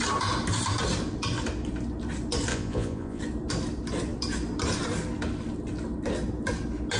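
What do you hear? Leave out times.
A metal utensil scraping and clinking against a stainless steel pot as food is stirred in it, in an irregular run of clicks and scrapes.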